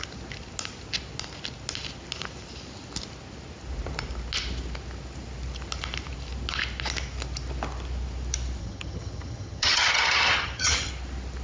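Metal spatula scraping slime out of a small plastic pot: a scatter of sharp clicks and scrapes as the blade knocks against the pot's rim and walls, with one longer, louder scrape about ten seconds in.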